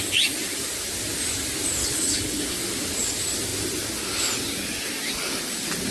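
Bird calls: two loud, short rising chirps about half a second apart right at the start, then fainter high chirps now and then over a steady low outdoor hum.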